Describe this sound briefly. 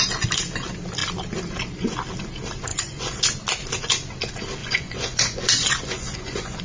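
A metal spoon clinking and scraping on a ceramic plate, in scattered sharp clicks, between spells of chewing close to the microphone.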